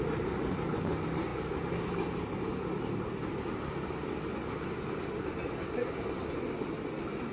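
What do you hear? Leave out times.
Small engines of two motorized rail trolleys running as they drive away along the track, a steady engine noise that slowly fades.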